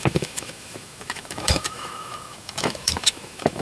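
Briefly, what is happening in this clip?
Small hard-plastic model-kit parts handled and pressed together by hand: scattered light clicks and short clatters as pieces snap into place.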